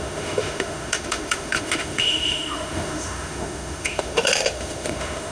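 Light metallic clicks and clinks of kitchenware being handled around an aluminium pot: a run of sharp single clicks about a second in, then a short cluster of clinks near the end.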